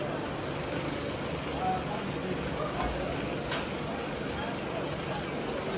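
Spinning roller coaster car running along a steel track, a steady rumbling noise, with park visitors' voices mixed in and one sharp click about three and a half seconds in.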